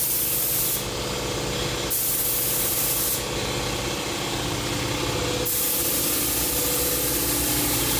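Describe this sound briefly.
Air-powered paint spray gun spraying enamel onto a truck body, in long stretches of spray noise broken by brief pauses between trigger pulls, with shorter pulls later.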